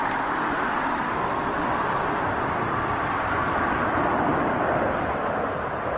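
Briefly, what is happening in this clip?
Jet engine noise from an Airbus A350's twin Rolls-Royce Trent XWB turbofans as the airliner passes overhead in a banking climb: a steady, even rush.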